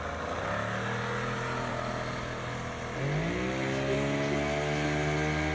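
Boat outboard motor running, then revving up about three seconds in as the throttle is opened and the boat speeds away, holding the higher note before falling away suddenly near the end.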